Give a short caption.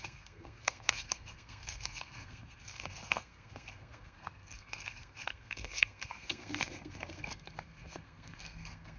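Thin rice paper being torn in small bits by hand and pressed around a plastic ornament: a faint, irregular crinkling rustle with soft ticks.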